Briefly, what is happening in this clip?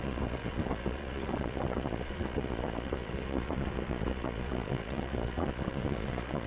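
Motorcycle riding along a gravel road: its engine runs at a steady low hum under heavy wind noise on the microphone, with a constant crackle of gravel under the tyres.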